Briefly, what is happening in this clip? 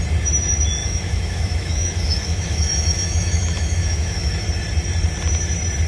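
Indian Railways passenger coaches rolling slowly past on the rails: a steady low rumble of wheels on track.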